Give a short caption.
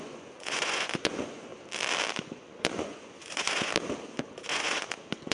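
A 100-shot, 1.2-inch consumer fireworks cake (P7108 'Prometheus') firing in rapid succession.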